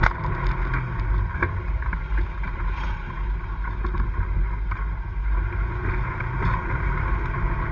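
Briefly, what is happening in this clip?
ATV engine running under load on a muddy trail, its pitch rising and falling with the throttle.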